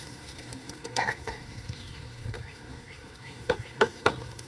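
Chicken drumsticks sizzling on a charcoal grill: a faint steady hiss with a few sharp pops and clicks, and several short high chirps in the middle.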